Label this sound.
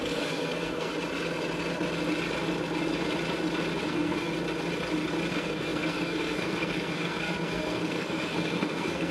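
grain grinder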